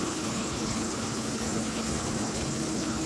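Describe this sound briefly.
Steady drone of a Dornier Do 27's piston engine and propeller, heard from inside the cabin in flight.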